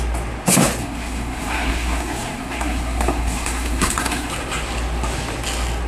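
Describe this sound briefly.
A few light clicks and knocks.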